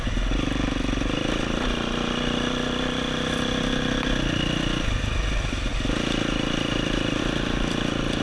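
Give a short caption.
Dirt bike engine running under way off-road, rising and falling with the throttle.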